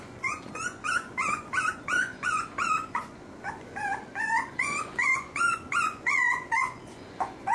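Miniature schnauzer puppy about three and a half weeks old whining: a rapid run of short, high cries, about three a second, that stops briefly near the end and then gives one more.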